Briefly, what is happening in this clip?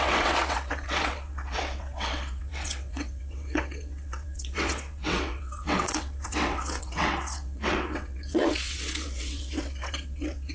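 Close-miked biting and chewing of a McDonald's burger: irregular crunches and mouth clicks.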